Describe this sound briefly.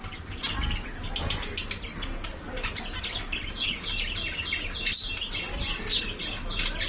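Budgerigars chirping and chattering: short, sharp high calls scattered throughout.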